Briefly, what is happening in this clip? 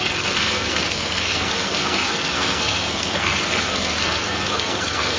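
Steady watery hiss with a fine crackle in a filled bathtub, unchanging throughout.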